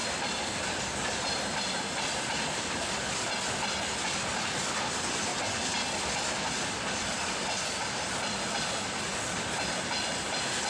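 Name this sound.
freight train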